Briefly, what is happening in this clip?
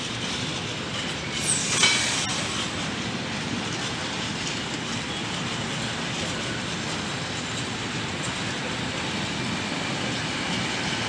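Freight train of flat container wagons rolling steadily past, with wheels running over the rails.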